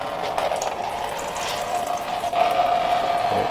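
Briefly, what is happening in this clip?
Thin, runny oil pouring steadily out of an old car engine into a catch pan, a continuous liquid pouring sound. The oil is coming from the engine's rear seal because the oil pan is badly overfull.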